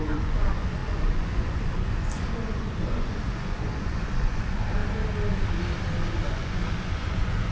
chome asakusa, tokyo - evening streets
quiet streets, bicycles, cars, sounds from behind the windows and doors
Taito, Tokyo, Japan